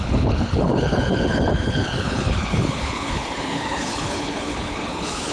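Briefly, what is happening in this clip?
Electric multiple-unit train's traction motors whining: a cluster of tones that rise, fall away.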